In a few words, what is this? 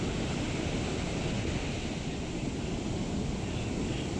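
ocean waves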